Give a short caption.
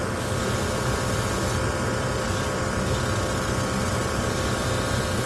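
Shoe-repair finishing machine running steadily during resoling.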